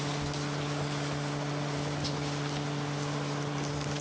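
Room tone: a steady low hum with a faint hiss, broken only by a couple of faint ticks.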